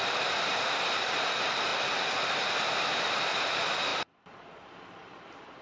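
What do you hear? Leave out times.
F-35 Lightning II jet engine (a single F135 turbofan) whining steadily as the jet taxis, high whistling tones over a rushing noise.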